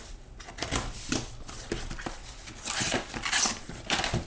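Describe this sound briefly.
Cardboard shipping box being opened by hand: packing tape torn along the seam and the flaps pulled back, with rustling and scraping of cardboard and a few knocks as the box is turned on the table.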